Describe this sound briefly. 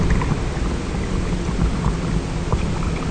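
Small lake waves lapping and splashing against a camera at the water's surface, with scattered little slaps over a low rumble.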